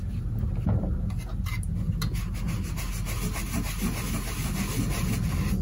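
A cloth rubbing over the wooden case of an Ingraham mantel clock, wiping cleaner and dirt off the old finish. A single light knock comes about a second in.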